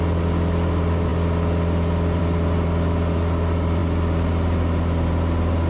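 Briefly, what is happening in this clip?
Cessna 172's piston engine and propeller droning steadily, heard inside the cockpit.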